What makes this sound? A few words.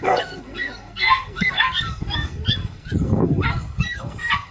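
dog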